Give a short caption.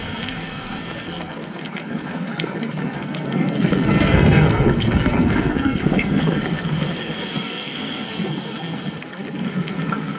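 Scuba diver breathing through a regulator underwater.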